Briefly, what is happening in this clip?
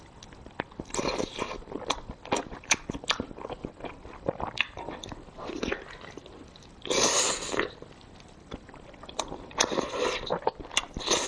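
Close-miked wet eating sounds: biting, sucking and chewing on a piece of food thick with spicy sauce. Dense lip smacks and clicks run throughout, with several louder, longer wet sucking noises spaced through it.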